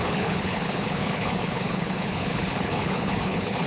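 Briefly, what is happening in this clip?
Several bumper boats' small engines running together in a steady, constant drone.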